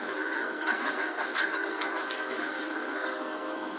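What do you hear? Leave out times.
Self-propelled sugar beet cleaner-loader working a beet clamp: its engine and cleaning rollers run steadily under a continuous rattle of beets tumbling over the pickup table and conveyors, with scattered knocks.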